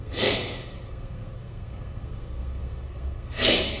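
Two audible breaths from a man, short and breathy, one about half a second in and one near the end, with near silence between them.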